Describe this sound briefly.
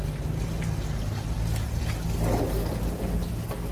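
Muffled rubbing and rustling of a sweatshirt brushing against the microphone over a steady low hum.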